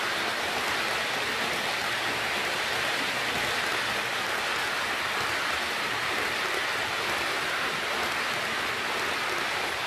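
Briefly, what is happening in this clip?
HO-scale model container wagons rolling past on the track: a steady, even rushing rattle of many small wheels on the rails.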